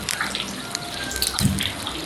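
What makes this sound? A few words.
aluminium foil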